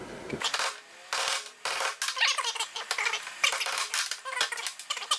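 Quick, uneven series of sharp taps and clicks from a ball peen hammer driving the pin out of a truck quarter-window latch link on a wooden block, with short, high, chirpy squeaks between the taps.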